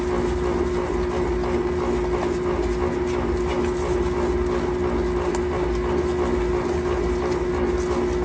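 A steady hum, with faint scraping and tapping of a plastic spatula stirring bleaching powder and oxidizer paste in a plastic tub.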